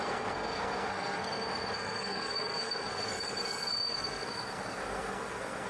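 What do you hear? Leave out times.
Passenger train rolling past, hauled by a CFR Class 41 electric locomotive: steady wheel and rail noise from the locomotive and coaches.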